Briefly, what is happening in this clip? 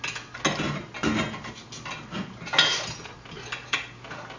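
Screwdriver scraping and clinking against a metal exhaust slip ring as the ring is pried open and worked around the flared end of an S&S header pipe. Irregular metal clinks and scrapes.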